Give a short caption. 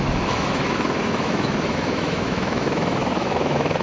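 CH-53 heavy-lift helicopter running on the ground with its rotors turning, a steady dense noise.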